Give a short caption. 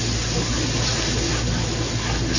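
Diced bell pepper and minced garlic sizzling in oil in a nonstick frying pan while being stirred with a spatula.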